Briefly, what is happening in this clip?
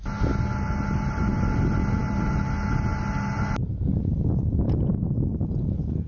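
An M1150 Assault Breacher Vehicle's gas-turbine engine running.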